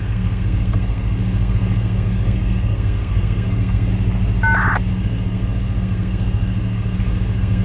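Diesel freight locomotive running with a steady low rumble. A short horn toot sounds about halfway through, and the multi-chime horn starts a longer blast near the end.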